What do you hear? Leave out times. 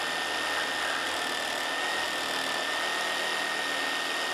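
Corded jigsaw cutting through a wooden beam.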